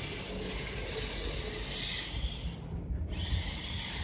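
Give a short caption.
Electric motor and gears of a KD Summit S600 RC monster truck whining as it drives, the pitch rising and falling with each burst of throttle and cutting out briefly several times.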